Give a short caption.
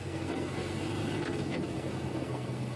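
A 2002 Jeep Grand Cherokee Overland's V8 idling steadily close by.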